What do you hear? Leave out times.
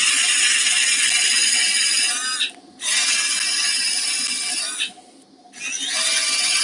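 Powered surgical pin driver running as it drives a small steel pin through a dog's femur toward the distal condyle.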